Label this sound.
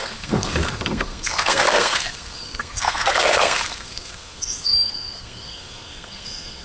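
fish splashing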